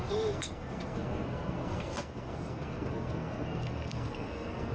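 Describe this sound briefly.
Running sound inside a Keikyu New 1000 series (1800 and 1890 subseries) electric train: steady rumble of wheels on rail with a few sharp clicks, and the whine of its Toyo inverter-driven traction motors.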